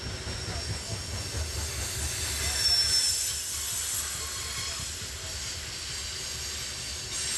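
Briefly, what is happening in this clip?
Loaded coal train hopper cars rolling past.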